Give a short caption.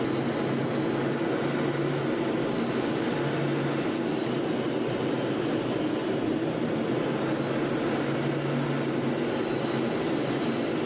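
Steady engine and airflow noise inside a military training aircraft's cockpit in formation flight, with a thin high turbine whine that wavers slightly in pitch now and then.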